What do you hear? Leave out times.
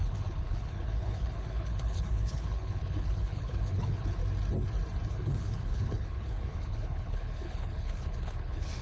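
Car interior noise while driving slowly over a muddy, broken gravel road surface: a steady low rumble of engine and tyres.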